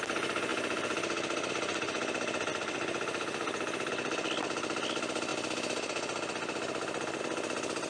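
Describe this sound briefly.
Hand tractor's single-cylinder diesel engine running under load with a fast, rattling chatter while plowing.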